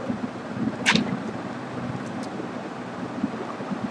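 Steady low room noise and microphone hiss, with one brief sharp hiss about a second in.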